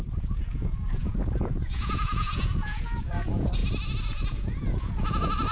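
Goats bleating: three high, quavering bleats about a second and a half apart, over a steady low rumble.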